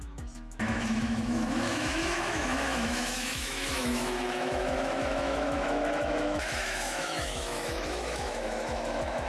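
A high-performance car doing a drag-strip burnout: the engine is held at high revs while the rear tyres spin and squeal. It starts abruptly about a second in, its pitch wavering at first and then holding steady, with a hip-hop beat playing underneath.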